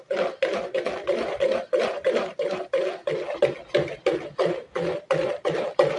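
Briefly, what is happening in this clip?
Wire whisk beating thick gram-flour batter in a plastic bowl, wet slapping strokes while the lumps are worked out.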